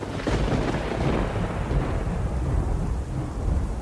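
Thunder rolling over rain. A crack breaks about half a second in, then a low rumble fades over the next few seconds.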